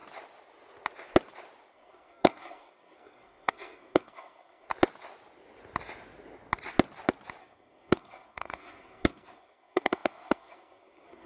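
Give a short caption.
Ghengis Category 4 firework cake firing.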